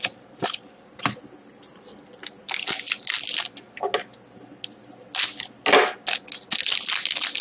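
Wrapper of an Upper Deck Artifacts hockey card pack being handled and torn open: crinkling and tearing in bursts, densest over the last couple of seconds, after a few light clicks of cards being handled.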